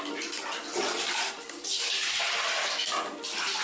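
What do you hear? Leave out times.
Water splashing: a plastic dipper scooping from a bucket of water and pouring into a stainless steel basin, in irregular bursts.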